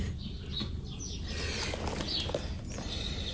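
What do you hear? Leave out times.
Small birds chirping repeatedly in short high notes over a faint steady outdoor background noise.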